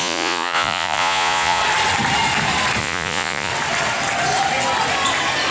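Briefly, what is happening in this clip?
A basketball bouncing on a hardwood gym floor during play, over voices from the crowd and benches in a large hall.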